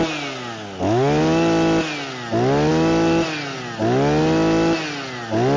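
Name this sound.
brush cutter engine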